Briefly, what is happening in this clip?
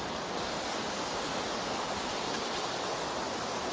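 Rushing water of a waterfall and the shallow creek below it, tumbling over rocks, as a steady, even roar.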